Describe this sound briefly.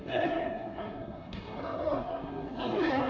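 Men's voices talking and calling out in a large indoor hall, with a few thuds of a football being kicked.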